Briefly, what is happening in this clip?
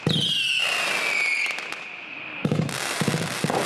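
A 48-shot 500-gram consumer fireworks cake firing.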